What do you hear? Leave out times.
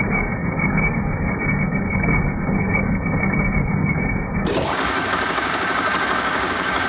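Bestsew B-3620 15-needle embroidery machine stitching.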